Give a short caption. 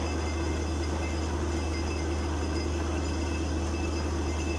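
Borewell drilling rig running at a steady, unbroken drone while drilling, with water spraying out around the drill pipe at the bore head: the bore has struck water.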